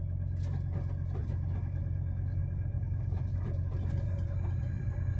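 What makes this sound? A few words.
truck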